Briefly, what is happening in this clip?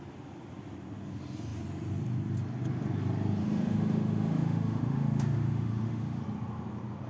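Steady motor-vehicle road noise: engine and tyre rumble with a haze of road and wind noise.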